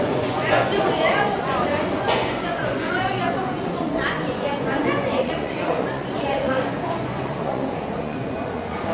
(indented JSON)
{
  "title": "Mercado Público de Lorica - Cordoba - Colombia",
  "date": "2015-09-03 09:38:00",
  "description": "Mercado Publico de Lorica en Cordoba - Colombia durante el rodaje documental de la ESTRATEGIA DE COMUNICACIÓN Y SU\nIMPLEMENTACIÓN, PARA LA PROMOCIÓN DE DERECHOS ECONOMICOS SOCIALES, CULTURALES, EXIGIBILIDAD DE DERECHOS Y ACCESO A LA JUSTICIA DE LAS VÍCTIMAS DEL CONFLICTO.",
  "latitude": "9.23",
  "longitude": "-75.82",
  "altitude": "8",
  "timezone": "America/Bogota"
}